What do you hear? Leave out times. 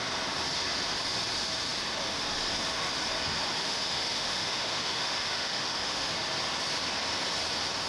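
Police Eurocopter EC135 P2+ helicopter running on the ground, its twin Pratt & Whitney PW206B turboshaft engines giving a steady turbine whine over an even rushing noise.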